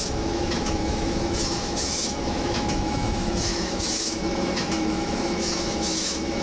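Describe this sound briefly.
Sakurai SC-72A screen printing press running.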